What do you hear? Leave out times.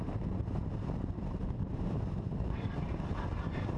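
Touring motorcycle running steadily at highway speed, its engine a low drone under heavy wind and road noise.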